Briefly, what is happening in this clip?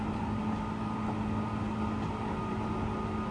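JR 201 series electric train standing at the platform, its on-board equipment giving a steady hum: a low drone with a fainter higher whine.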